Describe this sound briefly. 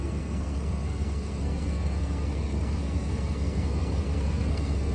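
Heavy diesel engines of a hydraulic excavator and a crawler bulldozer working under load.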